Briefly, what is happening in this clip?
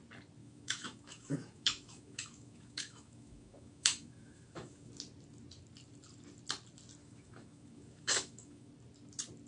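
Chewing and biting on a chicken wing: irregular sharp mouth smacks and crunches with short gaps between them.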